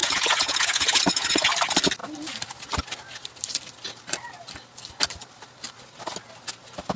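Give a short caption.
Fork beating eggs in a bowl.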